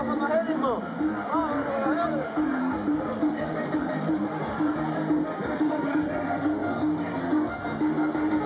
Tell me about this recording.
Típica comemoração popular na principal praia urbana de João Pessoa, após anunciado o vencedor das eleições para prefeito. Gravado andando com meu Lumix FZ 38. [A tipical popular commemoration to celebrate the new city's Mayor. Recorded walking with a Lumix FZ 38.]